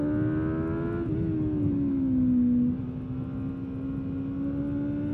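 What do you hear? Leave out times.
Stock 2021 BMW S 1000 R inline-four engine and exhaust heard onboard while riding, the revs climbing and falling over and over, with sudden steps in pitch at the gear changes. A low rush of wind runs underneath.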